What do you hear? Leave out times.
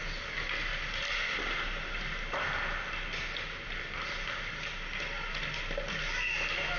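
Ice hockey practice sounds: a steady scraping hiss of skate blades on ice, with sharp cracks of sticks hitting pucks a few times, echoing in the rink, and distant voices.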